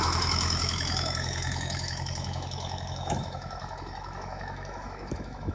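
The vintage speedster's freshly rebuilt engine runs steadily as the car drives off, growing fainter as it pulls away.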